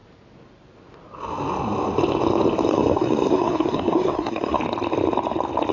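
A person drinking from a glass mug close to the microphone, taking long continuous gulps of liquid. The drinking starts about one and a half seconds in and carries on to the end.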